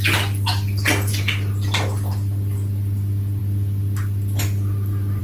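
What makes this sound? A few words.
aquarium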